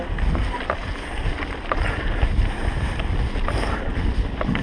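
Mountain bike rolling fast down a rough dirt trail, with wind buffeting the camera microphone as a steady low rumble and frequent sharp clicks and rattles from the bike jolting over the bumpy ground.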